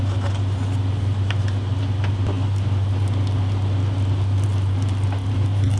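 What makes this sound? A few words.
paint mixing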